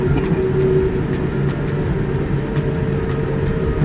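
Cabin noise inside a Boeing 787-9 taxiing out to the runway: a steady engine hum over a low rumble, with a few faint light knocks.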